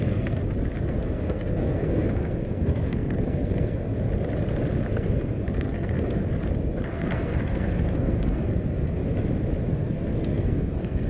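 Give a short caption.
Heavy wind buffeting on a bike-mounted camera's microphone during a fast mountain-bike descent, mixed with the tyres rumbling over a wet dirt trail. Sharp knocks and rattles from the bike hitting bumps come through here and there.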